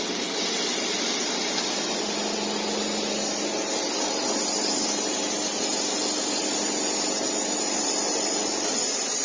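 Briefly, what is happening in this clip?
Machinery of an automated wheel-hub laser-marking line.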